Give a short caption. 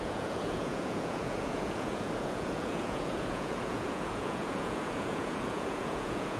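River water pouring over a dam's falls, a steady unbroken rush of noise.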